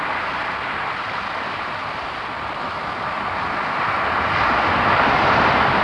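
Steady hiss of background noise with no distinct events, growing a little louder about four and a half seconds in.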